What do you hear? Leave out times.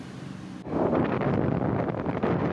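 Small waves washing onto a sandy shore, an even wash of surf.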